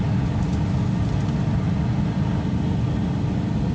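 Steady low rumble of background noise inside a car's cabin, with no distinct sounds.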